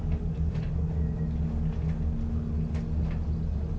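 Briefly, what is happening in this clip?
Gondola cabin in motion: a steady low rumble with a constant mechanical hum, and scattered light clicks and rattles.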